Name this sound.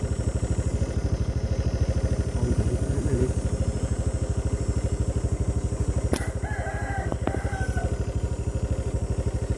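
motorcycle engine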